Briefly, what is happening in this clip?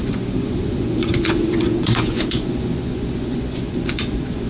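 Computer keyboard keys clicking in irregular, scattered keystrokes.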